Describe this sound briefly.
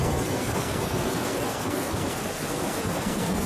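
Steady rain falling, an even hiss.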